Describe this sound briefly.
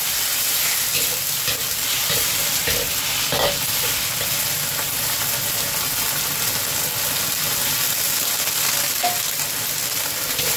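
Sweet-and-sour sauce of tomato ketchup, sugar and a little water sizzling and bubbling with onion and peppers in a hot wok, with a metal spatula scraping and stirring now and then.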